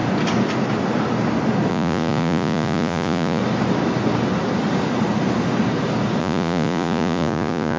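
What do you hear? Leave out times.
Steady low rumble of city street traffic noise.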